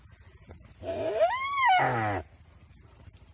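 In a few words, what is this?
deer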